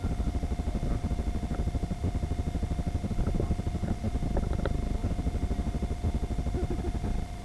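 Inclined moving walkway running under a rider: a steady low rumble with a constant faint hum, and a couple of light clicks about four and a half seconds in.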